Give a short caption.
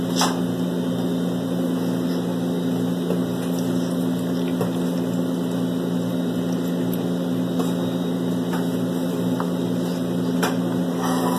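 A steady low electrical hum, with a few faint clinks of a ladle against the saucepan and mould as a milky gelatin mixture is ladled into a silicone mould.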